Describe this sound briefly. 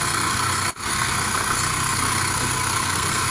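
Honda CR-V's EarthDreams engine idling steadily, just fitted with four new spark plugs to cure a misfiring, rough run; the owner finds it now sounds good.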